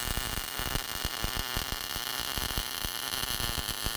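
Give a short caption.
MIG/MAG welding arc from a Sherman DigiMIG 200 Dual Puls welder laying a bead on steel.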